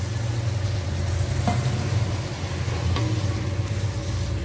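Wooden spatula stirring cauliflower masala in a metal kadai, with the sizzle of frying and a couple of light knocks of the spatula on the pan. A steady low hum runs underneath.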